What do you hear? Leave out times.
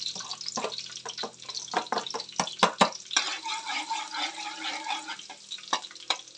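Minced garlic sizzling in oil in a small frying pan on low heat, for a fried-garlic topping, stirred with a slotted metal spatula that clicks and scrapes against the pan.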